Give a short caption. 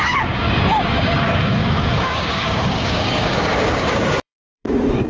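Boeing 777 passing low overhead on approach: loud rushing jet engine noise with a whine that slides down in pitch, over low wind rumble on the microphone. After a brief cut, an approaching Airbus A320-family airliner's engine noise comes in softer, under gusting wind.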